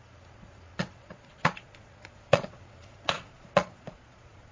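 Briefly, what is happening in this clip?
Paper pieces and a small stack of notepads being handled on a paper trimmer's board.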